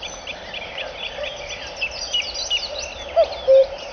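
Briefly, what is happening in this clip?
A cuckoo calling its two-note cuck-oo.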